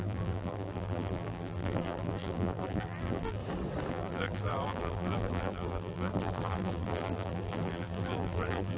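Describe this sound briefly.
Wind buffeting the microphone on a moving tour boat, a loud and steady rumble, with the boat's engine humming low underneath.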